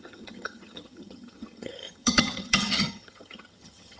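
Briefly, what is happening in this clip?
Close-up eating sounds: chewing a mouthful of meatball soup and fried wontons, with a fork and spoon clinking against the plate.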